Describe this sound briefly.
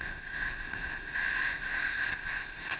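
Ski or snowboard edges sliding and scraping over packed, tracked piste snow, a steady hiss broken by three sharp clicks.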